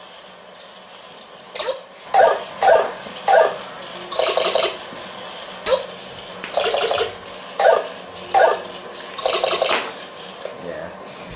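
Felt-tip marker squeaking across paper in a series of short strokes, some in quick runs of two or three.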